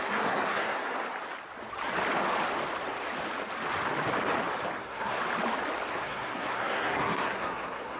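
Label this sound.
water waves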